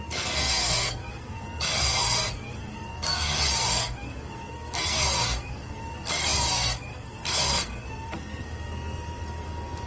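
Electric chainsaw chain sharpener's grinding wheel grinding chain teeth: six rasping grinds, each under a second, coming about every one and a half seconds, with the motor running steadily in between. The grinding stops about eight seconds in while the motor keeps running.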